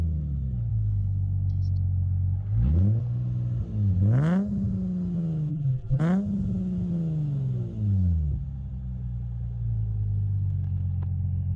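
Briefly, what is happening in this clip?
Nissan 350Z's 3.5-litre V6 through a Circuit Werks single-exit exhaust, idling and being revved.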